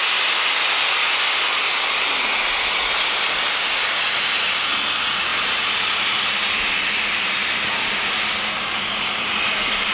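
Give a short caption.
LSWR Urie S15 4-6-0 steam locomotive starting a train away from a standstill, its open cylinder drain cocks hissing loudly throughout.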